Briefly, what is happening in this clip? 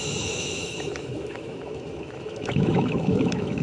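Scuba diver breathing through a demand regulator underwater.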